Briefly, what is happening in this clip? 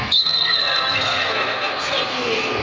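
Indoor youth football game in a sports hall: the ball being kicked and bouncing on the wooden floor, with players shouting, all echoing in the hall.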